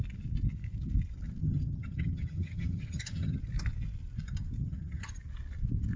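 Wind buffeting the microphone of a moving bicycle, a gusty low rumble, with irregular clicks and rattles from the bicycle rolling over a rough dirt track.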